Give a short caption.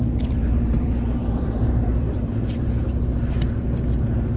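Sportfishing boat's engine running steadily, a low drone with a constant hum, with scattered small clicks and knocks on deck.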